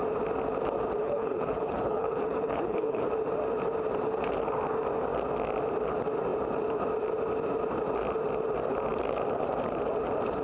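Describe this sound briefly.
Steady rush of wind and tyre noise from a bicycle rolling along an asphalt road, picked up by a bike-mounted camera, with a constant drone that holds the same level throughout.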